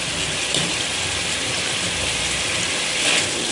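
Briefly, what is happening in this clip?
Chicken in thick coconut-milk sauce sizzling in a metal wok.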